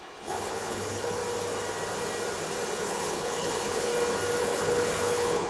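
ACM Sharp CNC router's gantry traversing at rapid speed in a dry run with no cutting: the axis drives whir with a steady whine. The sound starts suddenly about half a second in and drops off just before the end as the move finishes.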